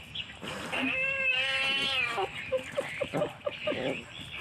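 A black kitten yowling as a puppy wrestles it. About a second in comes one long drawn-out cry that rises slightly and then falls, followed by several short cries.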